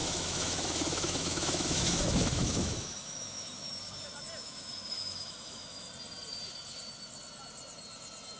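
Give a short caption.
Helicopter running loud and steady, with a low hum and a high whine.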